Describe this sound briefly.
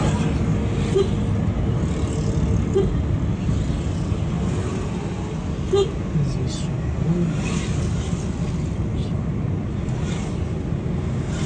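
Steady low rumble of a car's engine and tyres heard from inside the cabin while driving in city traffic.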